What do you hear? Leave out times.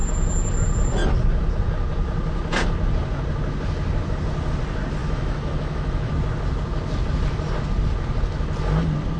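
A 4x4 vehicle driving: a steady low rumble of engine and tyres.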